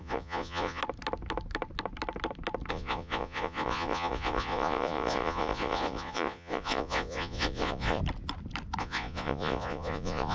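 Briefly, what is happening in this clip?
Metal spoon clinking and scraping against a ceramic bowl while yogurt is stirred.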